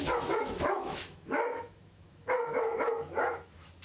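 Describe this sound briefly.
A dog barking and yipping: about six short, pitched calls with gaps between them.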